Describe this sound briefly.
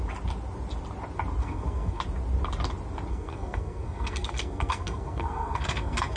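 Close-up eating sounds by hand: irregular small clicks and crackles of chewing and of fingers picking rice and grilled chicken out of a plastic food box, over a steady low hum.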